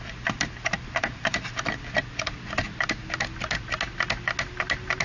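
Quick, irregular plastic clicks, about four a second, as a fingertip presses and taps at the spring-loaded charging pins and contact slot of a Zebra TC57 docking cradle.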